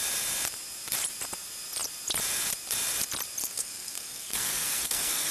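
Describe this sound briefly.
Angle grinder with a cut-off wheel cutting steel rod stock held in a lathe chuck.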